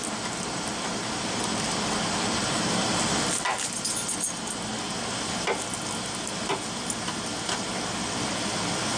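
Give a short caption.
A few short, sharp plastic clicks as a multi-tool works at the tail-light wiring connector, over a steady rushing background noise.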